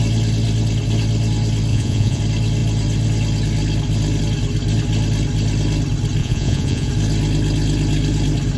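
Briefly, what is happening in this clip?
Jeep Cherokee XJ's 4.0 inline-six on a cold start.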